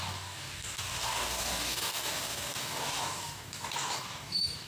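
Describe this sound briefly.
Toy remote-control cars running on a concrete floor: scattered light clicks and rattles from their small plastic wheels and bodies.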